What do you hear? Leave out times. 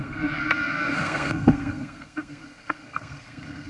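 Knocks, clunks and scraping of a Stealth Profisha 475 fishing kayak and its gear being handled at launch.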